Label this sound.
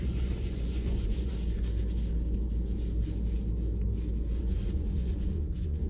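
plastic gloves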